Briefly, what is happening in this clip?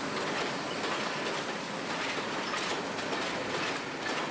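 InterCity passenger coaches rolling past over station pointwork, their wheels clicking steadily over rail joints and crossings, with a faint thin wheel squeal at times.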